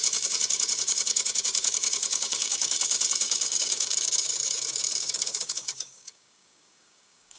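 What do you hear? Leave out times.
Homemade high-speed hybrid hot-air (Stirling-type) engine built from tin cans, running fast with a steady rapid mechanical clatter.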